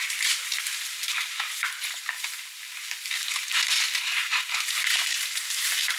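Dry branches and brush crackling and snapping irregularly as two African elephants shove and tusk-fight through the bush, with a sharp loud snap about three and a half seconds in.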